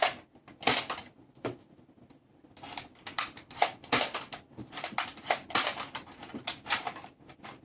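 Nerf N-Strike Elite Strongarm revolver blaster being worked by hand: its plastic priming slide pulled back and pushed forward and the trigger pulled, a run of sharp plastic clicks and clacks. A short cluster comes about a second in, then a dense string of clicks for several seconds.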